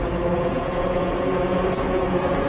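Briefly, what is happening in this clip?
Pages of a hardcover comic omnibus being turned by hand.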